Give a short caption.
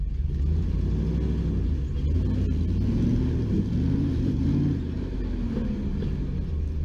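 Early Ford Bronco's engine revving up and down as the truck crawls up a steep rock ledge.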